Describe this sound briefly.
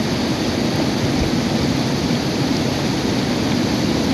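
A river rushing over and around boulders in shallow rapids: a steady, unbroken rush of water.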